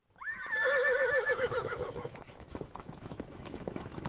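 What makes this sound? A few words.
horse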